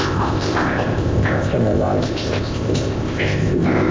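Table tennis rally: the celluloid ball clicking sharply off the paddles and the table in an irregular series of hits, with voices in the hall behind.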